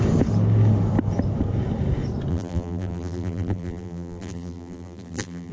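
Tohatsu 6 hp four-stroke outboard engine running, its rumble growing steadily quieter and largely gone near the end. A few sharp clicks from the fuel line connector sound over it.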